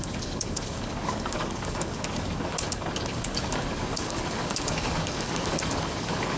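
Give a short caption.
Typing on a low-profile keyboard: light, irregular keystroke clicks in quick runs, a couple of them sharper, over a steady hiss of rain.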